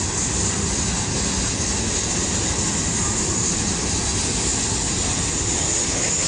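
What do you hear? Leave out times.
Freight cars of a CSX train rolling past: a steady rumble of steel wheels on the rails.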